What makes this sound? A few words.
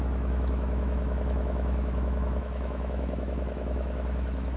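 boat engine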